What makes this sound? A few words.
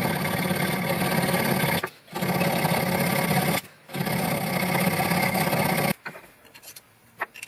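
metal file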